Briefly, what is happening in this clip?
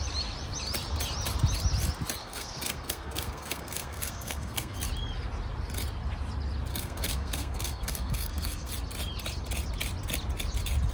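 A fast, even series of short clicks running on throughout, over a low rumble.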